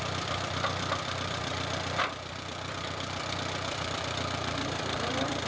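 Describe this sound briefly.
1936 Allis-Chalmers tractor's four-cylinder engine idling steadily.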